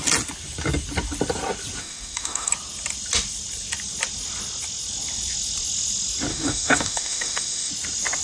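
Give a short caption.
Light clicks and taps of hands handling a Dremel rotary tool while working the broken flex-shaft inner core out of it.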